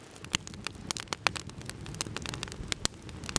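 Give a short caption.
A small campfire of birch bark and dry twigs catching.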